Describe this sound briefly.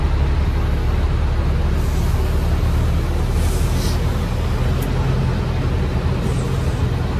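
Heavily loaded truck's diesel engine running under load, heard from inside the cab.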